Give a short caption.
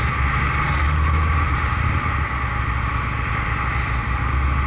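Motorcycle engine running at low speed, with a steady rumble and road noise.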